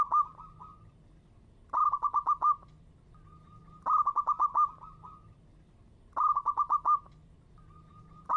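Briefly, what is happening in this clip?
Zebra dove (perkutut) cooing in quick trilled runs of clipped notes.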